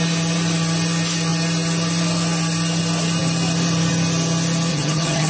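Workshop machine motors running with a steady, even hum and no breaks.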